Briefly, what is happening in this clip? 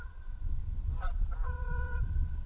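A flock of geese honking.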